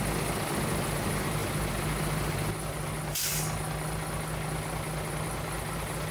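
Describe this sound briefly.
Dump truck's diesel engine running steadily.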